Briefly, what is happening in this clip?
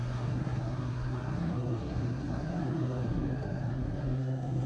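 ATV engine running steadily at trail speed.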